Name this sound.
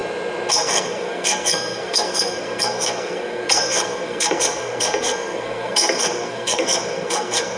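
valve grinder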